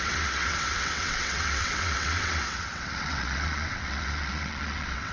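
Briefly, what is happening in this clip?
Wind rushing over the camera's microphone with the skis hissing and scraping through hard, chopped off-piste snow during a fast descent.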